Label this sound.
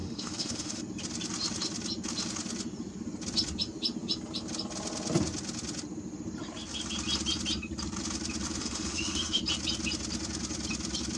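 camera shutter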